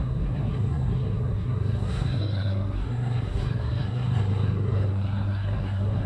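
A steady low motor hum drones throughout. A faint, quick high-pitched trill comes about two seconds in, and a short high chirp comes near the end.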